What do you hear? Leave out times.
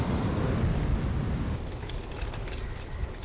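Wind buffeting the microphone on a moving bicycle: a loud, steady rumble with no distinct tones.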